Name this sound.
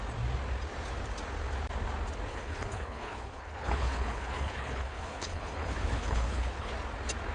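ratchet wrench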